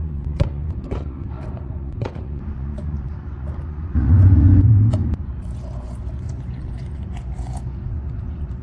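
Strawberry and banana slices dropping into a plastic blender cup with a few sharp taps, then the wet, dripping sounds of milk being added. About three and a half seconds in, a loud low hum lasts roughly a second and is the loudest sound.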